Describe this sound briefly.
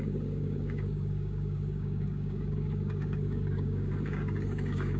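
JCB 3DX backhoe loader's diesel engine running steadily while the backhoe digs soil.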